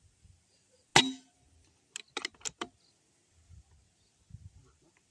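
Shot from a Demit 88 Billy Junior PCP air rifle about a second in: a single sharp crack with a short ring. About a second later comes a quick run of four or five metallic clicks as the bolt is worked to load the next pellet.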